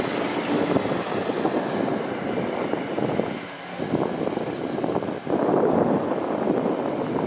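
Steady rushing noise of heavy scrapping work on a steel launch-pad structure. It swells and fades, with a short dip about three and a half seconds in.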